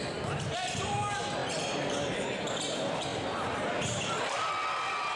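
Basketball game in a large, echoing gym: steady crowd chatter, a ball bouncing on the hardwood and short, high sneaker squeaks on the court floor.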